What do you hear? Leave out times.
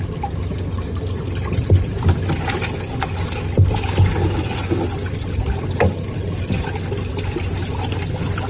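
Water lapping and trickling against the hull of a small open fishing boat, over a low steady hum.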